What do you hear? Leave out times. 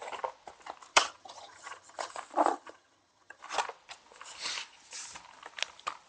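Cardboard mouse packaging handled and pried at by hand: rustling, crinkling and scraping with many small clicks and taps.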